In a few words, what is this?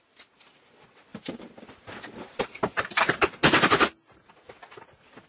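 impact wrench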